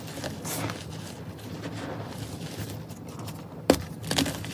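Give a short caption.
Hands crushing and crumbling dry, dusty powder blocks: a continuous soft crunching and crumbling, with sharper cracks scattered irregularly throughout.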